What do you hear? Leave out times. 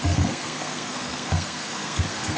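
Computer keyboard being typed on.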